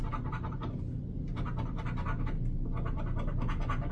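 A coin scratching the coating off a California Lottery "100X" scratch-off ticket in rapid, quiet back-and-forth strokes, with a short pause about a second in.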